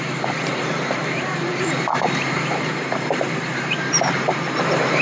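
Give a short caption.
Outdoor garden ambience.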